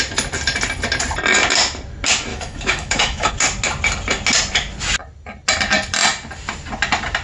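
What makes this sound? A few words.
metal cover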